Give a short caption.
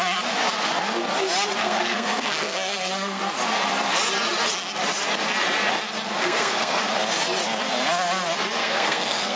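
Several 85 cc two-stroke motocross bikes racing, their engine notes overlapping and repeatedly rising and falling as the riders throttle off into a corner and back on out of it.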